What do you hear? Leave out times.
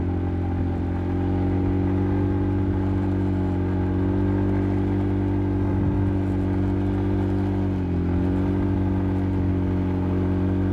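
ATV engine running steadily while riding, its pitch rising and falling slightly with the throttle.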